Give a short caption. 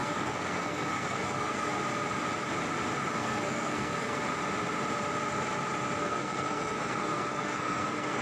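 Hot rolling mill for TMT steel bars running: a continuous, loud drone of roll stands at work with a steady whine through it.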